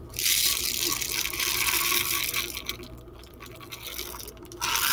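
Rainbow sprinkles shaken out of a clear plastic tub, a dense rattle of tiny grains against the plastic as they pour onto a bowl of mushed Oreos. One long shake of about three seconds, then a shorter one near the end.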